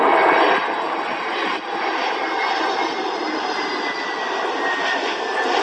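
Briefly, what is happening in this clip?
An Airbus A321 airliner's twin turbofan engines running on final approach as it passes low and close.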